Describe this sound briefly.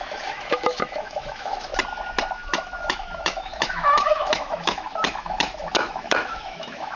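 Machete blade striking and shaving a bamboo pole as it is split and trimmed.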